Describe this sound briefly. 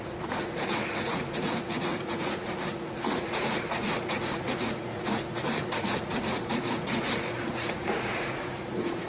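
Zebra hand file rasping back and forth over the surface of an acrylic nail in quick strokes, in runs with short pauses between them, filing the acrylic down thinner.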